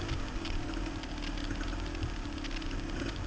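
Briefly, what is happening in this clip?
Dirt bike engine running under changing throttle, its pitch rising and falling, as the bike is raced over a rough, rocky dirt trail. Wind on the microphone and occasional knocks from the bike hitting bumps.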